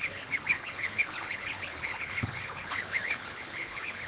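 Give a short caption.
A large flock of young domestic ducks calling all at once.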